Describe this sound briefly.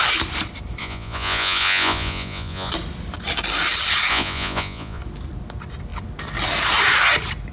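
Freshly honed chisel slicing through a sheet of paper.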